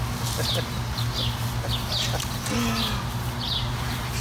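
A small bird chirping over and over, each a short falling chirp, about two a second, over a steady low hum.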